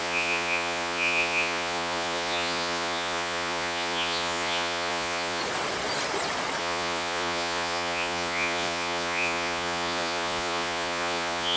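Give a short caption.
Steady rain falling on leaves, a constant hiss.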